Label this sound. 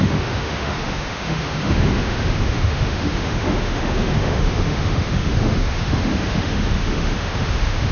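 thunderstorm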